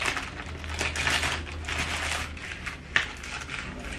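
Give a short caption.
Foil chocolate wrapper crinkling in irregular bursts as it is handled and folded.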